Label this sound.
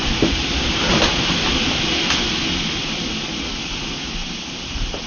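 background noise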